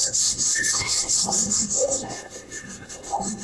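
Palms rubbed briskly together: a fast, dry swishing of about seven strokes a second, louder at first and fading toward the end.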